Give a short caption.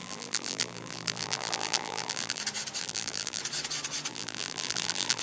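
Scissors cutting through a sheet of self-adhesive vinyl film on its paper backing.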